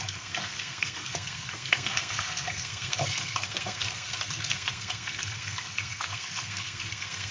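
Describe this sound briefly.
Dried anchovies and egg deep-frying in hot oil in a wok, sizzling steadily, with scattered ticks and scrapes as a wooden spatula stirs them.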